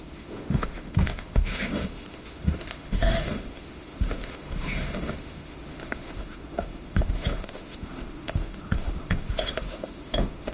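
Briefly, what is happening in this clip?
Silicone spatula folding flour into a thick tart batter in a glass bowl: irregular soft scrapes and wet squelches, with light clicks of the spatula against the glass.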